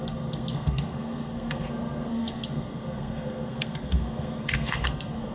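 Computer keyboard and mouse clicks, scattered and light: a quick run of clicks near the start, single clicks through the middle, and another short cluster near the end, over a faint steady hum.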